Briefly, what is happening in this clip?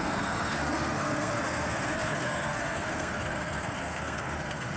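Maxxi Bimo 102L combine harvester running while it harvests rice.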